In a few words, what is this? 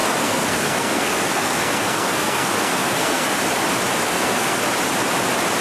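river rapids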